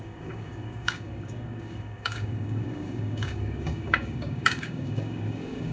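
A steel spoon stirring a wet gram-flour batter with onion and potato in a plastic bowl: soft squishing with about five sharp clicks of the spoon against the bowl, over a steady low hum.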